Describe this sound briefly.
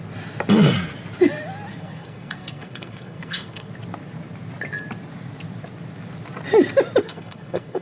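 A woman giggling in a quick run of short laughs.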